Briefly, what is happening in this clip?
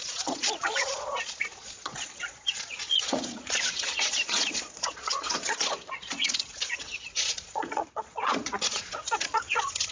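A flock of hens and a rooster clucking close by, with many short clicks and scratches as they peck and scratch at greens.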